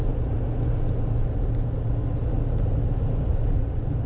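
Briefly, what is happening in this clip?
Steady engine and road rumble heard inside the cab of a Fiat Ducato van as it drives along a road.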